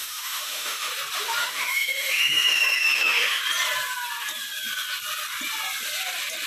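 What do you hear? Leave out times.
A covered pan of curry sizzling and crackling on the stove as it cooks in oil. Short high whistling chirps rise and fall over it several times.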